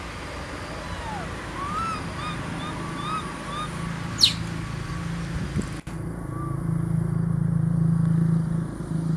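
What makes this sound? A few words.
engine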